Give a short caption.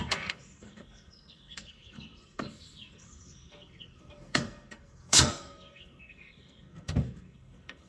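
Clicks, rattles and knocks of metal fittings and latches as the convertible top and door of a Mahindra Thar are worked on by hand.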